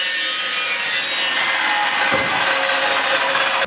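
Evolution chop saw cutting: a loud, steady screech with several ringing tones, some of which drop a little in pitch partway through. It cuts off abruptly near the end.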